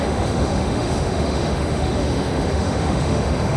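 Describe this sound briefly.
Steady rushing noise of large cow-barn ventilation fans.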